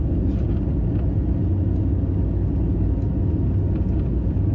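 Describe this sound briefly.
Steady low rumble of jet engines and rushing air heard inside the cabin of an Airbus A321neo in flight, with faint steady hums above it.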